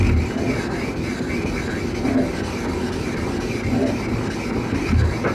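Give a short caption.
Steady wet gritty rubbing of an object stroked back and forth on a white waterstone during sharpening, with a few dull knocks now and then.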